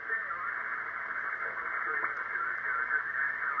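Elecraft K3S shortwave transceiver's speaker playing 20-metre band audio: steady receiver hiss confined to a narrow voice passband, with a faint single-sideband voice in it.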